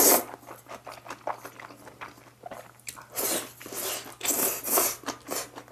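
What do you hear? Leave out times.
Close-miked eating of black-bean-sauce instant noodles: noodles slurped in and chewed with wet clicking mouth sounds.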